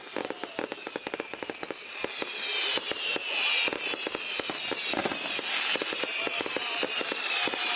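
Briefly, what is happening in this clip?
Aerial fireworks going off without a break: rapid cracks and bangs overlapping, with many whistling shells whose pitch slides downward.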